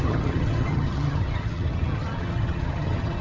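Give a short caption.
City street traffic noise heard while walking beside a road.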